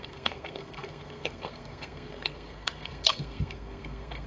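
Close-miked chewing of spicy chicken-innards adobo: an irregular string of small wet mouth clicks and smacks, a few louder ones a little past the middle.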